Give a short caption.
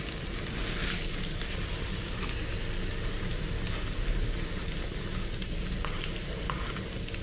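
Wooden spatula stirring and folding thick, sticky ube biko (glutinous rice cooked in coconut cream) in a pot over heat, with a steady soft sizzle from the cooking rice.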